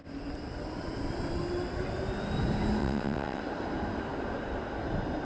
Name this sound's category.
Sound effects > Vehicles